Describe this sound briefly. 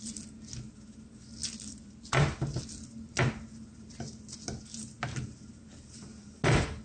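Seasoning being shaken from plastic shaker bottles over raw steaks and rubbed in with gloved hands: soft shaking and rustling, with a few sharp knocks of containers being handled.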